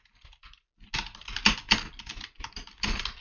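Typing on a computer keyboard: a few light keystrokes, then a quick, steady run of key clicks from about half a second in.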